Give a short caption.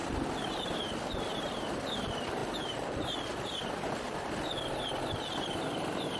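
A firecracker barrage going off in a dense, continuous crackling roar.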